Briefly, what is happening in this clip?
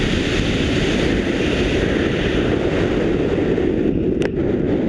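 Wind rushing over the camera microphone during a parachute descent.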